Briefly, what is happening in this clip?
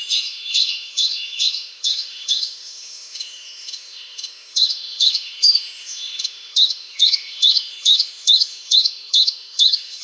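A small songbird singing a long series of short, high chirping notes.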